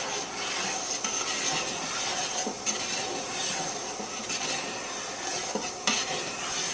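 A long spoon stirring in a speckled enamel stockpot of hot water as malt extract is slowly poured in to make wort: a steady swishing scrape with a few light knocks against the pot.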